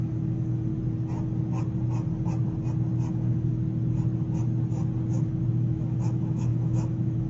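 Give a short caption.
Fountain pen with a Jowo nib writing on notebook paper: faint, quick strokes of the nib in short runs as rows of squiggles are drawn. The nib gives a soft feedback, not scratchy.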